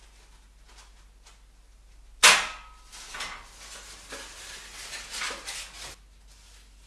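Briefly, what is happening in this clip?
Stiff cardboard template pieces being handled and pressed against a welded steel-rod tank buck on a steel table: rustling, flexing and scraping.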